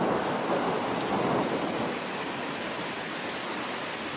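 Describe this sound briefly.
Thunder rumbling through a heavy rainstorm.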